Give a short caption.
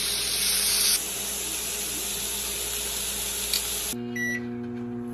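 Pork belly and shrimp sizzling on a grill pan over a portable gas stove, a steady hiss.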